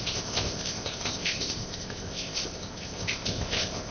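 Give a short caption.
Handheld shower, fed through an ultrafine-nanobubble adapter, spraying water onto hands rubbing under it, with a steady hiss and small splashes.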